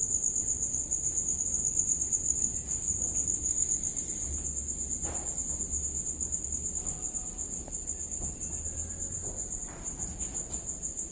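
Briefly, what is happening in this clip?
Crickets trilling in a steady, continuous high-pitched drone, with a few faint knocks early on.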